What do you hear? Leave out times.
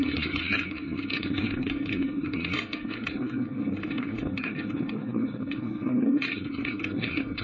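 Light aircraft's piston engine running, heard from inside the cockpit, with rattling and scraping over the drone.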